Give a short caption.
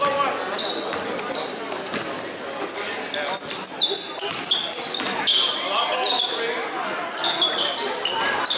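A basketball being dribbled on a hardwood gym floor during live play, mixed with indistinct shouting from players and spectators, echoing in a large gymnasium.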